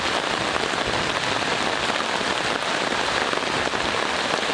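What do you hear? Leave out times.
Heavy tropical rain pouring down steadily, without letup.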